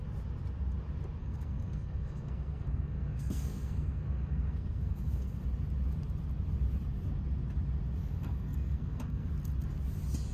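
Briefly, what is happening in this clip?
Steady low rumble of a TGV high-speed train heard from inside the passenger car as it runs.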